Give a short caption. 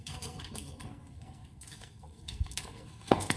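Metal tongs clinking against a steel grill grate as fish are moved over the coals.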